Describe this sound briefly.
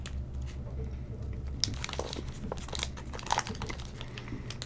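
Candy wrapper crinkling and rustling in the hands.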